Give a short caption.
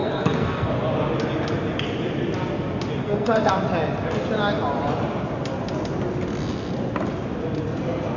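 Indoor basketball game sounds in a gymnasium: a basketball bouncing on the court and players and bench voices talking and calling out throughout.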